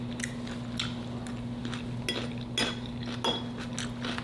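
A metal fork clinking against a glass salad bowl while picking at salad: a handful of light, separate clinks over a faint steady low hum.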